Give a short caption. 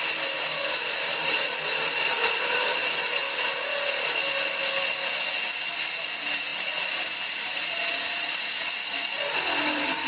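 Belt-driven 775 DC motor power spindle running with a steady high whine while its 3/16-inch drill cuts dry into cast iron.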